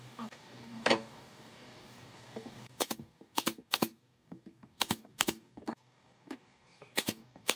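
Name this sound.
nail gun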